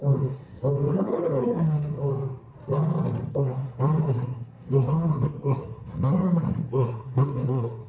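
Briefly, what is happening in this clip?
Lion roaring.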